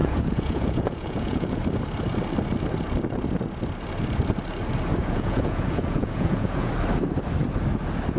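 WWII Jeep's four-cylinder engine running as it drives along, mixed with heavy wind buffeting the open-air microphone. The noise is a steady low rumble with no distinct tones.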